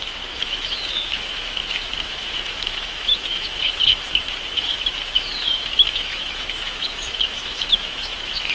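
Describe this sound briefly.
Steady rain falling on a pond, a constant high hiss with many irregular louder drips and ticks scattered through it.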